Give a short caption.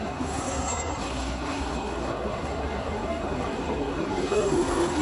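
Metropolitan line S8 Stock train standing at the platform with its doors open, its equipment giving a steady hum.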